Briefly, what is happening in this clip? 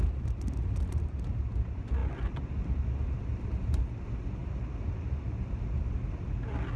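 Car interior on a wet road: a steady low rumble of engine and tyres on wet tarmac.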